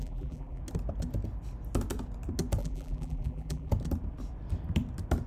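Typing on a computer keyboard: an irregular run of key clicks, some keystrokes sharper and louder than the rest.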